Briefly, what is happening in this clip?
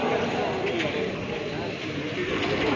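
Indistinct voices of several people talking in the background, with no clear words.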